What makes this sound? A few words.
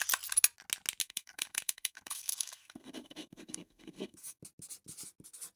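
scratching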